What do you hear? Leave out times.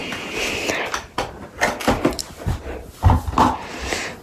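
Cardboard box and plastic packaging being handled by hand: scattered light taps, clicks and soft rustles.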